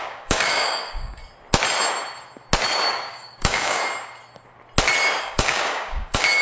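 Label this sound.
pistol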